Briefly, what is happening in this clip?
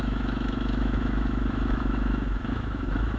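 Sprint Apollo RX 250 dirt bike's single-cylinder engine running steadily under way off-road.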